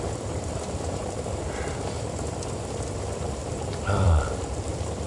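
Heavy rain falling in a steady downpour during a thunderstorm, with a brief louder low sound that drops in pitch about four seconds in.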